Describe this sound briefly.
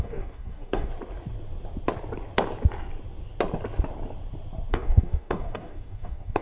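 Aerial firework shells bursting overhead.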